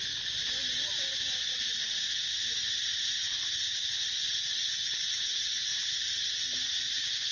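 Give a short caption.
Steady chorus of insects: a continuous, even, high-pitched buzz, with a few faint brief calls and ticks beneath it.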